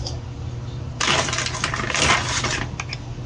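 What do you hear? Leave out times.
Hands unpacking a cardboard box.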